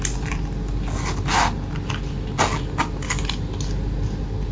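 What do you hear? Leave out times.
Metal zipper on a small leather zip-around card wallet being drawn shut in short rasps, with a few sharp clicks of handling.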